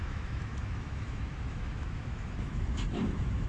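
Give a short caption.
A city tram rolls in close along the rails and slows toward a stop.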